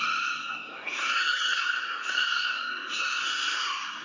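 Chimpanzee screams: about four long, high-pitched calls, one after another with short breaks between them.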